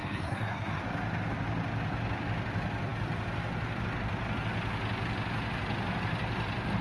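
Farm tractor's diesel engine running steadily at low revs.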